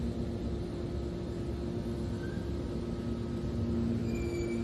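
Large hydraulic scrap metal baler running: a steady low rumble and hum from its hydraulic power unit, with a few brief high squeaks about two and four seconds in and a slight rise in loudness in the second half.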